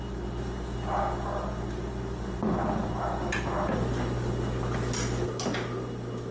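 Ceramic dinner plate set down on a stone countertop with one sharp clack, followed by a few lighter clinks of plate and cutlery, over a steady low hum.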